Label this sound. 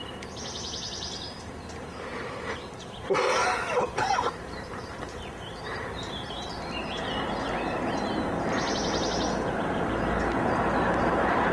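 passing vehicle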